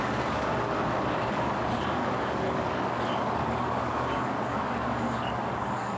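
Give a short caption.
Outdoor ambience: a steady rush of distant traffic, with a few faint, short bird chirps.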